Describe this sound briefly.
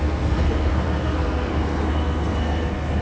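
Steady low rumble of a tram and street traffic, with a faint high tone coming and going.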